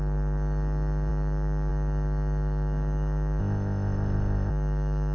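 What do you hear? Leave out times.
Steady electrical mains hum with a buzzy stack of overtones, unchanging throughout.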